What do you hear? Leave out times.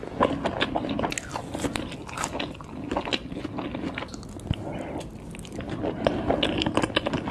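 Close-miked chewing of sushi rolls with a crunchy tempura flake topping: crunching, crackling and wet mouth clicks, in busy stretches with a few quieter pauses.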